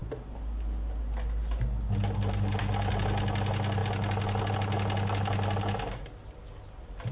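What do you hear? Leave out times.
Electric domestic sewing machine stitching a seam through layered cotton fabric.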